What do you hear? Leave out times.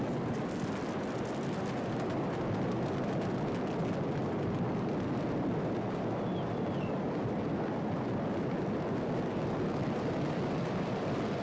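A mass of fireworks exploding all at once, making a dense, steady roar that barely changes in level.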